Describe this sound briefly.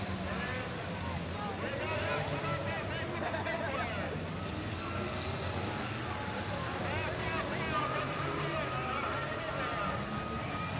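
Several demolition derby cars' engines running and revving, under a crowd's overlapping shouts and cheers.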